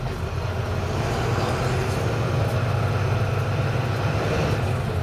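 Twin-engine jet airliner flying low overhead: a loud, steady jet engine rumble with a fainter hiss above it.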